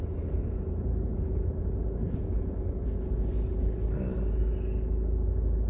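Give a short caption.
Steady low rumble of a car's engine and tyres heard from inside the car as it drives slowly along a street.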